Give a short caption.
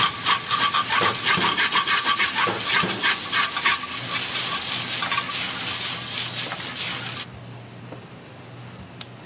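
Water spraying hard into a stainless-steel sink over a whole salmon, splashing as gloved hands rub the fish clean.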